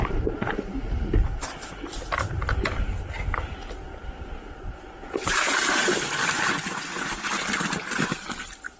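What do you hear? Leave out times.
Water splashing and trickling, with scattered small knocks and clicks.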